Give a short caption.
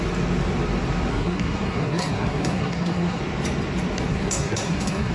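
Hair-cutting shears snipping a mannequin's hair: scattered faint clicks.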